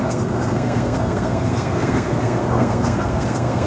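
Marker pen writing on paper: faint, short scratching strokes as letters are drawn, over a steady low hum.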